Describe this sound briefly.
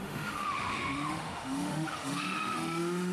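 A car doing donuts: its engine revs in short rising pulses, over and over, while the rear tyres squeal and skid in a wavering high screech.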